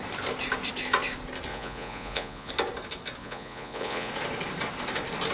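Screwdriver turning a small screw tight into a metal smoker-leg bracket: irregular light clicks and ticks as the driver works the screw.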